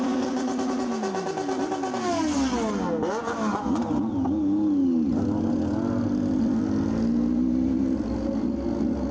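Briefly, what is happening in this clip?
Motorcycle engine and exhaust under way at steady revs.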